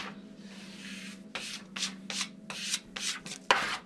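A flat card scraped back and forth across a tabletop in short repeated strokes, about two a second, with a sharp tap of the card on the table near the end.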